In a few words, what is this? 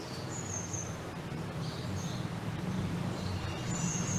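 bird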